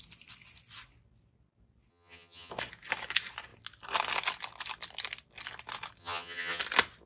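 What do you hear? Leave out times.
Packaging being handled and unwrapped.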